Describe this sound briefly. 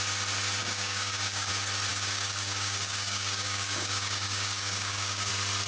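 Automatic MCB box clamping and screwing assembly machine running: a loud, steady electric buzz.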